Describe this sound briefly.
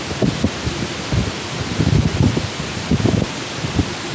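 Wind rushing over a moving bicycle's camera microphone, a steady hiss with irregular low buffeting thumps.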